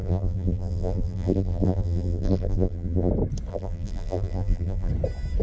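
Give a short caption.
Wind buffeting the microphone.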